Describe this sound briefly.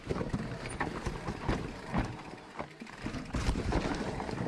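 Electric mountain bike descending a rocky, leaf-covered trail.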